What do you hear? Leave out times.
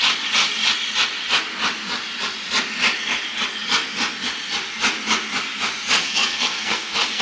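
WD 2-8-0 steam locomotive 90733 working a train: a rhythmic chuffing exhaust over a steady hiss of steam. The beats start faint and come louder and closer together as the engine approaches.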